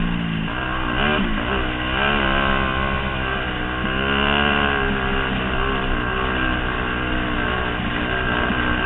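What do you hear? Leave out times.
A 2002 Yamaha YZ250F's 250 cc four-stroke single-cylinder engine being ridden hard, its pitch rising and falling with throttle and gear changes.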